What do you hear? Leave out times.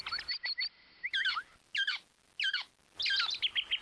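Songbird singing: loud, repeated phrases of rapid trills and short down-slurred whistles, with brief pauses between them.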